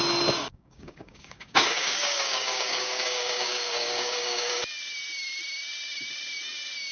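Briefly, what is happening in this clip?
A flexible-shaft rotary tool grinds a spade design into a 5160 spring-steel plate, with a loud, steady grinding. After a short break, a handheld angle grinder with a sanding disc grinds the steel edge. Its motor whine wavers in pitch as the load changes.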